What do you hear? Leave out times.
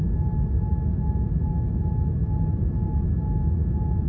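Cabin noise of a Boeing 787-9 airliner in climb: a steady roar from its GEnx jet engines and the airflow.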